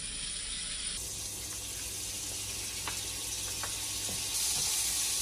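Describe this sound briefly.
Food frying in hot oil in a pan.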